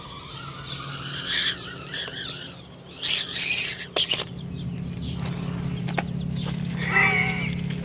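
High, wavering animal calls, one group about half a second in and another near the end, over a steady low hum, with a few sharp clicks in between.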